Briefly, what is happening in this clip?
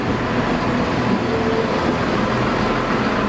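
Class 170 Turbostar diesel multiple unit moving slowly past, its underfloor diesel engines running steadily.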